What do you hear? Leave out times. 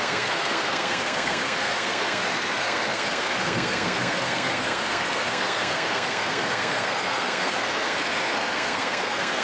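Heavy tropical rain falling steadily on a road and vegetation, a constant hiss.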